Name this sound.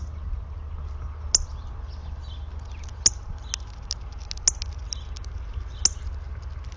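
cardinal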